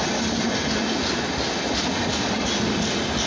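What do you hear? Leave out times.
Passenger train passing close by at speed.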